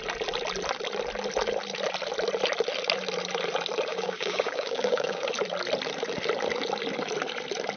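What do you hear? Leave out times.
Running water flowing steadily and continuously.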